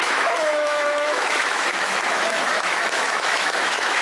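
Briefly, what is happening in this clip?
Large audience clapping steadily in sustained applause.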